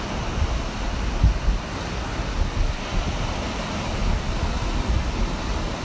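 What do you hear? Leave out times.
Ocean surf breaking and washing up the beach in a steady roar, with wind buffeting the microphone as a fluctuating low rumble.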